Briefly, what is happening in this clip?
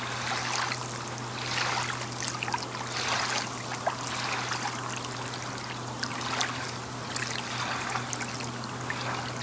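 Small waves lapping and trickling at the lakeshore.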